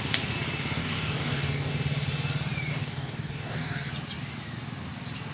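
An engine running with a steady low hum, loudest about one and a half to two and a half seconds in and easing off afterwards, with a couple of faint sharp clicks.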